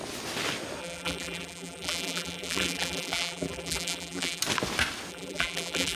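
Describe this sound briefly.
Steel shovel striking the earth of a grave mound, packing the soil down with repeated sharp slaps.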